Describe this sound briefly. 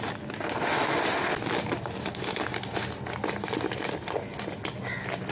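Thin black plastic grow bag crinkling and rustling as hands open and handle it, with crumbly soil pouring and rattling into it. The sound comes in irregular rustling bursts.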